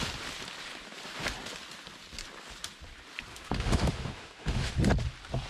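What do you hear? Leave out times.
Branches, leaves and twigs rustling and snapping as a hiker forces his way on foot through dense brush and young spruce, with footsteps, in irregular crashing bursts. The loudest bursts.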